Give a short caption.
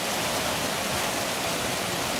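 Man-made rock waterfall pouring into a shallow pool, a steady rushing splash of falling water.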